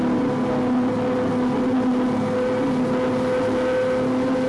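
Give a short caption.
Excursion boat's engine running steadily at cruising speed, a constant hum over the rush of water in its wake.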